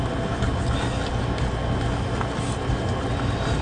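Steady low hum of a running appliance motor, with a few faint clicks of a knife against a ceramic plate as meat is sliced.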